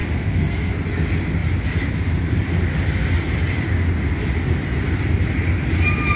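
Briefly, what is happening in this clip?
Union Pacific freight train of covered hopper cars and boxcars pulling away past the tracks: a steady rumble of wheels on rail.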